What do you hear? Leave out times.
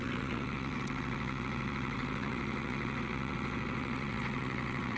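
Ford 655D backhoe loader's diesel engine running at a steady throttle while the backhoe works, digging out roots and pushing against trees. A few faint clicks and knocks sound over the engine.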